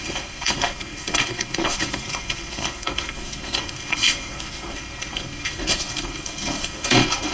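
Wooden chair parts clicking and knocking as the top back rail is worked onto the turned spindles in an unglued dry fit, with a sharp louder knock about six and a half seconds in as a joint seats.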